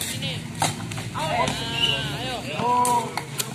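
A hand striking a volleyball with one sharp slap about half a second in, and a couple of fainter knocks near the end, over scattered calls and shouts from players and onlookers.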